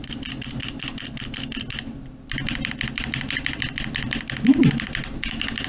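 Mechanical keyboard keystrokes on a Keychron Q2: Gateron G Pro red, blue and brown switches pressed in quick succession to compare their sound. Two rapid runs of clicks with a short pause between them.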